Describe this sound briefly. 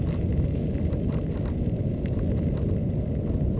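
Riding noise on a Xiaomi M365 electric scooter: a steady low rush of wind on the microphone and tyre rumble on the pavement.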